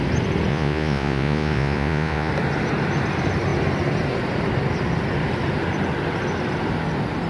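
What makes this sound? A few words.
road traffic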